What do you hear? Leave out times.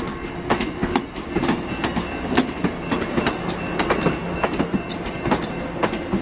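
Passenger train of bilevel coaches passing close by, its wheels clicking rapidly over the rail joints.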